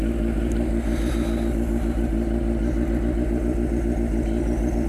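Turbocharged Suzuki Hayabusa's inline-four engine idling steadily and loudly.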